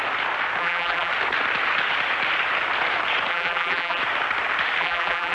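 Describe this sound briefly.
An audience applauding.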